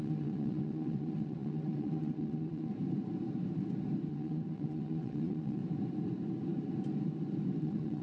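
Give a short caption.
Cabin noise of a Boeing 767-300 at takeoff thrust, heard from a seat over the wing: a loud, steady rumble of engines and airflow with a faint steady tone above it, carrying on through lift-off and the initial climb.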